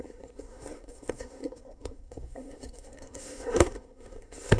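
Hands handling a cardboard presentation box: card rubbing and scraping as the inner compartment is worked loose, with scattered small clicks and two sharper knocks about three and a half and four and a half seconds in.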